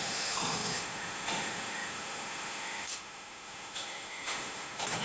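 A person hissing air through the mouth against the heat of spicy noodles, loudest in the first second, with two sharp clicks about three and five seconds in.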